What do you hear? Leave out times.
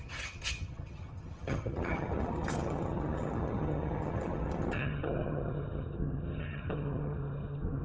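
A few light metal clinks as steel is handled.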